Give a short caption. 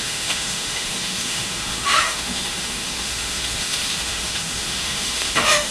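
Food sizzling in oil on a Blackstone steel flat-top griddle.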